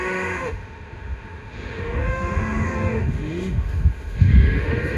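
Cattle mooing: three long moos, each arching up and then down in pitch. The first is already sounding at the start, the second comes about two seconds in, and the third begins about four and a half seconds in.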